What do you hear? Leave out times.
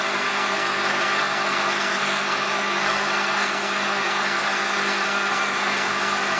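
A PM-727M CNC milling machine side-milling a bar with an end mill under flood coolant: a steady machining whine over the hiss and spatter of the coolant spray.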